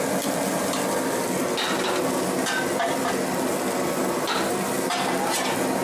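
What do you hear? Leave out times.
Stir-frying in a wok: beef, vegetables and noodles sizzling while a metal ladle scrapes and tosses them.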